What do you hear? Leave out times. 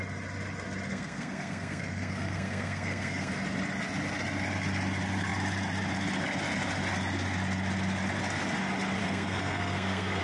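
Kubota DC-70 PRO combine harvester running at work: a steady diesel engine drone mixed with the noise of the threshing machinery, over a low hum that swells and eases in a slow pulse.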